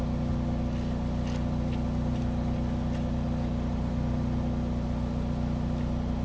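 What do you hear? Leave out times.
Sewer jetter's engine and pump running steadily at a constant, loud drone while it drives water down the line to propel the inspection camera.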